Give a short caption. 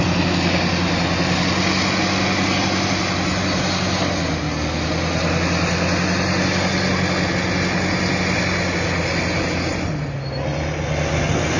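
Caterpillar D6T bulldozer's diesel engine running steadily, heard from inside the cab.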